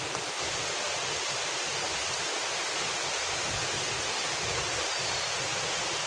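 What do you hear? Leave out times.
Steady rain falling, a constant even hiss.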